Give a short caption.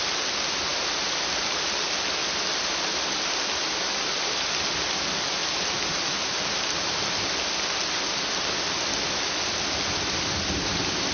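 Steady rain falling on plant leaves, an even, unbroken hiss.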